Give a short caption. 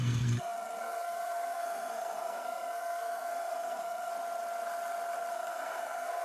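Vintage Atlas 12-inch metal lathe running under power while turning a steel part, with a steady low hum.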